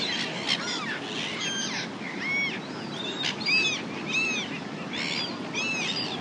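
A flock of silver gulls squawking repeatedly: short, harsh, high calls, sometimes several a second, as the birds crowd and hover around food held up for them.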